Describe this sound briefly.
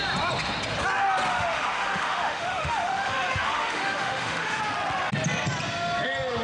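Live gym game sound: many overlapping voices of players and spectators calling out and chatting, with a basketball bouncing on the court.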